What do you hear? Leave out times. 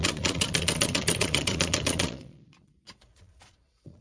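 Cordless impact driver, set to its lowest setting, running a seat-belt anchor bolt. It whirs in short spurts.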